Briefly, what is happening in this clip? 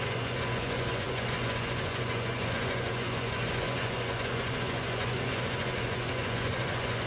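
Small horizontal metal-cutting bandsaw starting up and running steadily, its blade cutting through a short piece of round metal stock.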